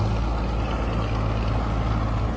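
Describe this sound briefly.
Engine of a modified crawler tractor running steadily as the machine drives and turns.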